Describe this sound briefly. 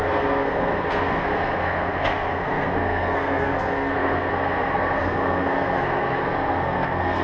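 Gondola lift station machinery running with a steady low hum, with a few light clicks and knocks scattered through it.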